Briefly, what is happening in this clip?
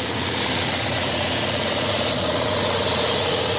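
Tractor engine running steadily under load while mowing hay with a disc mower, a constant deep hum with no change in speed.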